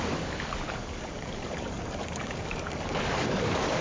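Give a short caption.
Ocean surf washing onto a sandy beach, swelling and fading in long surges.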